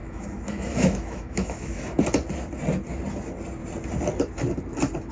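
A cardboard shipping box being worked open by hand: irregular rubbing, scraping and light knocks on the cardboard, with a few sharper hits along the way.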